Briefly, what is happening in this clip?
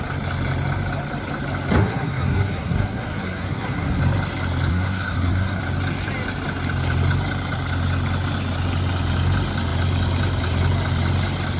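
Heavy diesel engine idling steadily, a low even drone.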